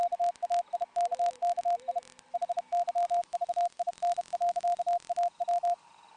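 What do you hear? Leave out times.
Morse code over a radio.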